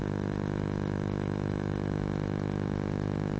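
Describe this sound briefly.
Steady electrical mains hum with many even overtones, carried on the nest box camera's audio feed.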